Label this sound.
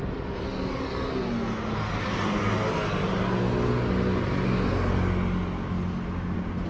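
bus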